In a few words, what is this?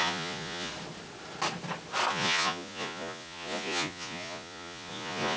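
automaton mechanism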